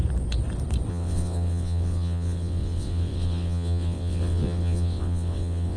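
Kitten chewing small boiled fish close to the microphone: irregular small clicks and crunches, over a steady low hum.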